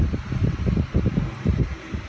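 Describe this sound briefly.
Irregular low rumbling and thumping of handling noise on a phone's microphone as the phone is moved about.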